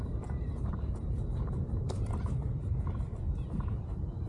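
Outdoor park ambience: a steady low rumble with light clicks and ticks scattered over it.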